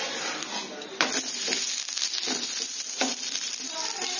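Frozen Kerala paratha frying in ghee on a hot tawa. The sizzle jumps up suddenly about a second in, as the paratha is flipped onto its ghee-brushed side, and a wooden spatula scrapes and taps on the pan a few times after that.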